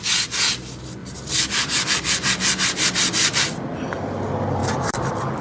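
Stiff-bristled hand brush scrubbing a concrete floor with quick back-and-forth strokes, about four a second, working at clotted residue stuck to the concrete. There is a short break about half a second in, and the scrubbing turns to a softer, steadier rubbing from about three and a half seconds in.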